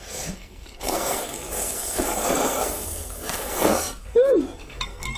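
Buckwheat noodles being slurped in one long, loud draw of about three seconds, followed by a short hummed "mm".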